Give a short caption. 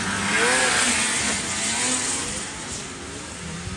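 Vintage racing snowmobiles, several engines at once, revving up and falling back over and over as the sleds work around the course.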